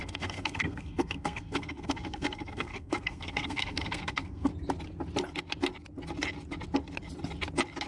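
Irregular metallic clicks and taps, several a second, from hand tools working the parking brake adjustment on a Cat 966H wheel loader, with one sharper knock about two and a half seconds in.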